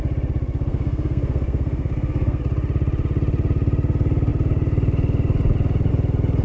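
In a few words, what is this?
motorcycle engine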